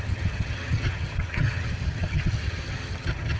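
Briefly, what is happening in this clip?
Skis hissing through deep powder snow, with low thumps and wind rumble on the helmet microphone.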